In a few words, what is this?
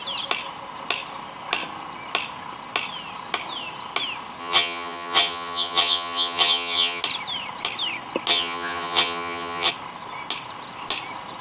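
korhaan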